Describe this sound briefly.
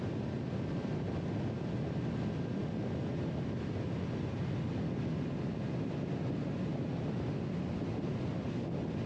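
Triumph Explorer 1200's three-cylinder engine running on the move under steady wind rush on the microphone.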